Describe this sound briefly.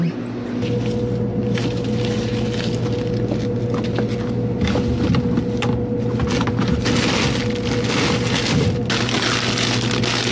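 Kitchen food-prep handling.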